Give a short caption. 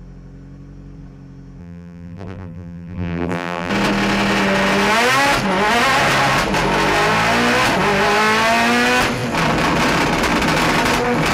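Mitsubishi Lancer race car engine heard from inside the cockpit: it idles steadily.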